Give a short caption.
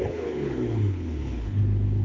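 BMW 335i's turbocharged straight-six heard at the tailpipe through a muffler-delete exhaust, with the mufflers removed and everything else stock.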